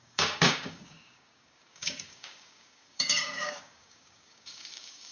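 A metal spatula clanks and scrapes against a stainless steel frying pan a few times as tilapia fillets are flipped. Near the end the fillets begin a steady sizzle in the hot butter.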